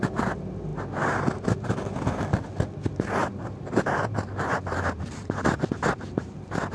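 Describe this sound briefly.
Black ink pen nib scratching across textured paper in short strokes, with many small ticks as the nib lifts and sets down again.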